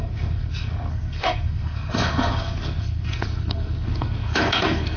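A few sharp clicks and knocks of tools being handled on a metal cart: one about one and a half seconds in and a quick cluster of three or four near the end, over a steady low hum.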